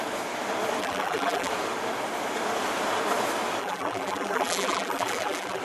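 Tokyo Metro Marunouchi Line train running along the open track, a steady rolling noise of wheels on rails.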